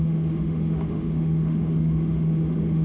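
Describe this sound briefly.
Boeing 737-800 jet engines at takeoff thrust, heard from inside the passenger cabin during the takeoff and initial climb.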